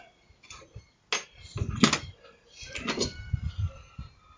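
Several knocks and clatters of objects being handled, with the loudest knock about two seconds in and a quick cluster about a second later.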